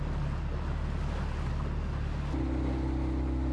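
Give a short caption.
Small fishing boat's outboard motor running steadily underway.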